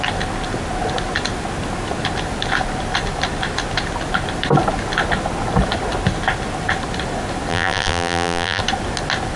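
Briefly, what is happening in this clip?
Underwater sound picked up by a camera submerged on a crab pot.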